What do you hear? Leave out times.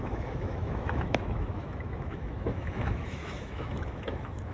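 Wind buffeting the microphone over water lapping against a small boat's hull.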